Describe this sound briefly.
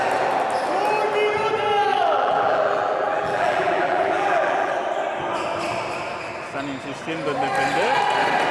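Basketball game in an echoing sports hall: the ball bouncing on the court among players' and spectators' voices calling out.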